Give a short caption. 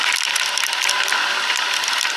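Dense crackling of raindrops striking a helmet-mounted camera's microphone amid rainy traffic noise.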